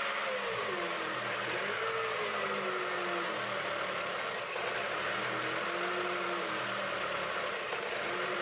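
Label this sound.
car engine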